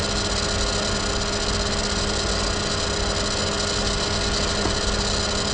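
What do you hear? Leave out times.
Steady electrical mains hum and buzz in the recording, made of several fixed tones over a hiss.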